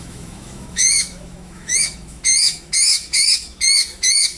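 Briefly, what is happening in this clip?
Budgerigar screeching over and over while held in the hand.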